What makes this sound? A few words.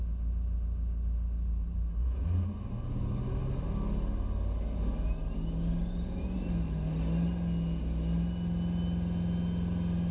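diesel engine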